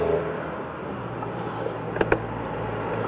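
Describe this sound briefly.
A sewer inspection camera's push cable being pulled back out of the line by hand, with scattered clicks and scrapes.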